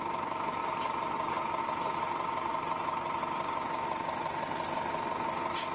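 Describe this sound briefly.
Detroit Diesel Series 50 inline-four diesel in a 1996 Nova-RTS transit bus, running steadily with its pitch holding level throughout, heard from on board.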